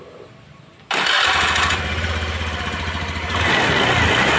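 Honda Spacy scooter engine starting about a second in and running, getting louder from about three and a half seconds in. This is a test run after its worn cooling-fan boss was clamped tight with a modified washer, to cure a rough klak-klak rattle.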